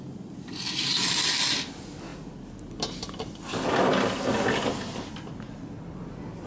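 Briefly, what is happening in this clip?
Snack packets being handled.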